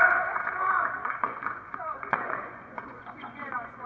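Shouted voices on an outdoor tennis court fading away, then scattered faint calls and a few sharp knocks, the loudest about two seconds in.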